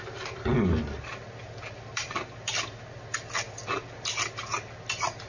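Close-up mouth sounds of chewing pig feet: a run of sharp lip-smacking clicks, with one short, low vocal sound falling in pitch about a second in.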